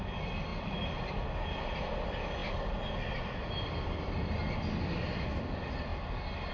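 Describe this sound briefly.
Freight train passing close by: a steady, loud rumble of wagons rolling on the rails, with thin high wheel squeals and occasional clicks.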